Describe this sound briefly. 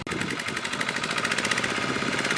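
Kubota ZT155 single-cylinder diesel of a two-wheel walking tractor running steadily under load, pulling a trailer of rice sacks through mud.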